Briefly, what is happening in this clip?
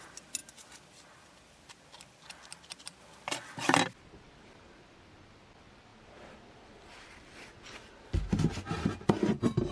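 Steel billhook blade handled and scrubbed on a wooden workbench.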